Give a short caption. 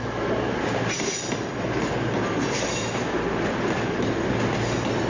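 Arriva CrossCountry Class 221 Super Voyager and Class 220 Voyager diesel-electric units, nine cars, arriving under the rumble of their underfloor diesel engines.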